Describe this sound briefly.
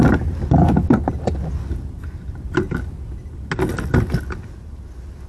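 Metal snap clips of a chain fish stringer jangling and clinking against the plastic kayak deck as a bowfin hooked on it is handled for unhooking.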